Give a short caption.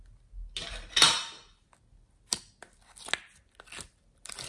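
Hands squeezing and stretching soft metallic slime: sticky squelching with crackles and small pops of trapped air, coming in irregular bursts.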